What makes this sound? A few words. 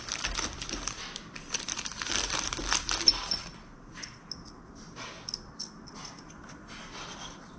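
packaging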